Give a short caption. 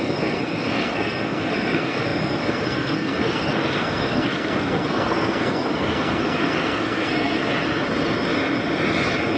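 Aircraft engines running on an airport ramp.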